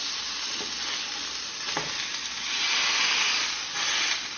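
Turkey breast pieces sizzling in oil on a flat nonstick griddle, a steady hiss that swells a little past the middle. There is one light tap about two seconds in.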